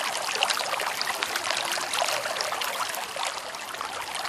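Steady trickling, splashing water, dense with small drop sounds, running as a background ambience track.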